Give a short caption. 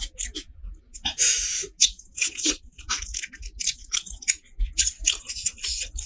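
Close-miked eating sounds: wet chewing and clicky mouth noises from someone eating rice, curry and meat off the bone by hand.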